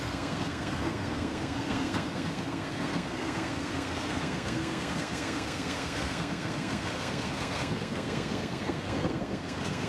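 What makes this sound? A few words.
freight train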